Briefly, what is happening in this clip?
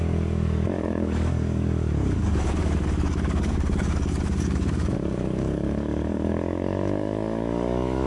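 KTM RC 200's single-cylinder four-stroke engine running through an aftermarket SC Project exhaust while riding in traffic. The exhaust note keeps rising and falling with throttle and gear changes.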